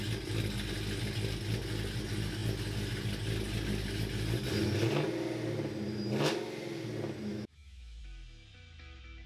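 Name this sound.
truck engine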